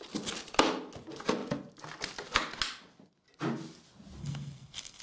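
Plastic packaging on a trading-card box crinkling as it is handled and opened, with a series of sharp clicks and knocks.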